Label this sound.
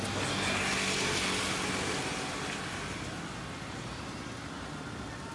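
car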